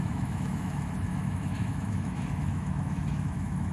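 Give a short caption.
Combine harvester's diesel engine running steadily in a low, even drone while it harvests paddy.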